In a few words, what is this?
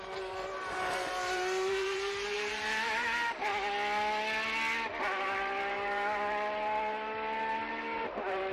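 race car engine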